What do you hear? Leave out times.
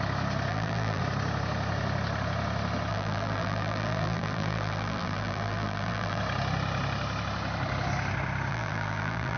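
Tractor diesel engine running steadily as it pulls and drives a tractor-mounted round baler picking up straw, the baler's machinery adding a clatter over the engine.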